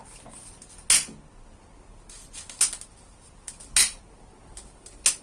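Four sharp metallic clicks from an electric door lock's spring-loaded latch mechanism being worked by hand; the first click is the loudest.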